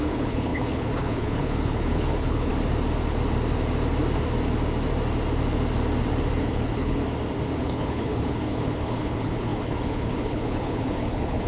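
Small car's engine idling while the car stands still, a steady low hum heard from inside the cabin, with a faint click about eight seconds in.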